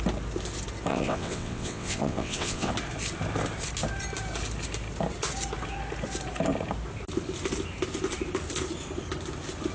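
Kitchen knife cutting cucumber and other vegetables on a wooden chopping board: irregular knocks and clicks, several strokes spread unevenly.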